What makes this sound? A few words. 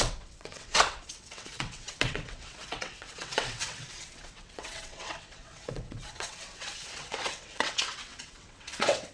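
cardboard packaging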